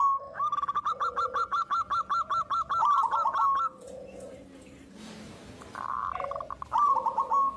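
Zebra dove (perkutut) calling: fast runs of short, repeated cooing notes, with a long run of about three seconds early in the call and a shorter run near the end, separated by softer low notes.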